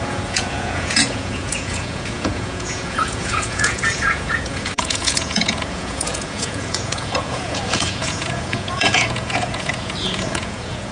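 A metal spoon clinks against a ceramic bowl, and fingers handle and peel cooked shrimp. The sound is scattered soft clicks and scrapes, with a sharp clink about eight and a half seconds in.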